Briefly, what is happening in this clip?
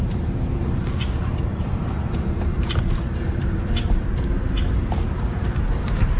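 Steady high chirring of crickets and other insects, over a low rumble, with a few light clicks scattered through it.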